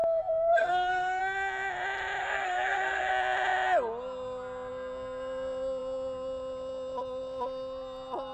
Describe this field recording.
final of the Tempeltofu performance